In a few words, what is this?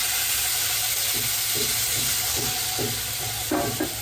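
sizzling oil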